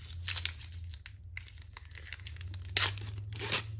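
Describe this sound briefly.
Trading cards and plastic card sleeves being handled.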